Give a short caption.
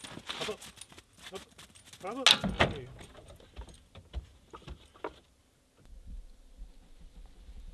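Knocks, thuds and rattles of gear being handled in the back of a pickup truck and of the wooden hatch on a camper extension being opened.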